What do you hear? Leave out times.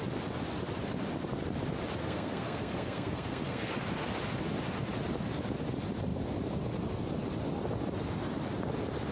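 Ocean surf breaking on a beach, a steady rushing noise, with strong wind buffeting the microphone.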